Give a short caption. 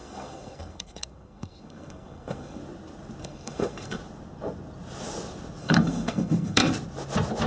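Metal clinks and knocks from hands working at a lathe's four-jaw chuck that holds a flywheel rotor. A few light clicks come first.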